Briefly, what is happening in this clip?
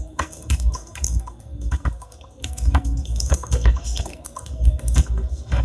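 A small stream of water pouring from a bamboo spout onto a little bamboo water wheel and into the fountain's basin: irregular trickling and splashing with sharp dripping clicks.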